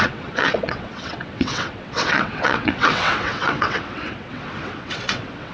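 A hand mixing dry flour (maida with salt and ajwain) in a steel bowl: faint, irregular soft brushing and scraping strokes.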